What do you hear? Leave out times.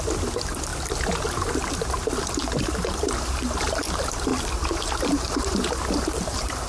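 Water trickling, with many small irregular ticks and drips.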